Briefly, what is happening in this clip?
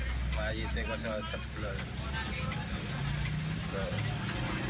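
A motor vehicle's engine rumbles steadily with voices talking over it.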